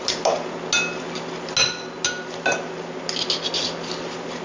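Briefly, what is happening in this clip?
Metal fork and knife clinking and scraping against a glass mixing bowl while chopping shredded chicken.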